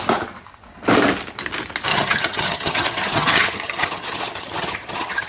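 Packaging crinkling and rustling as toilet parts are handled and unpacked, with a light click just after the start and a brief lull before it.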